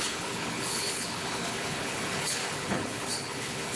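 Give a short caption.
Meat bandsaw running steadily with a low hum, short high squeals and several knocks as a lamb carcass is cut into primals.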